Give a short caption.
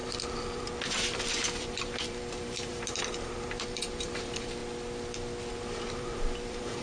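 Irregular small metal clicks and scrapes of a steel pick worked inside a Holley 4000 teapot choke housing, prying at the stuck choke piston.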